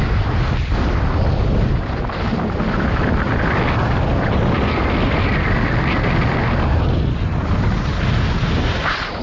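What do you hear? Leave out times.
Wind buffeting an action camera's microphone during a downhill ski run, with skis hissing and scraping over packed snow.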